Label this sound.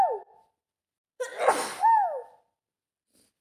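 sneeze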